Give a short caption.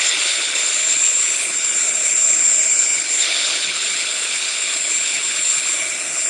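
Power grinder grinding a bolt into the pointed tip and cutting edges of a woodworking drill bit: a continuous high whine over a steady hiss, the tone wavering slightly as the metal is pressed to it.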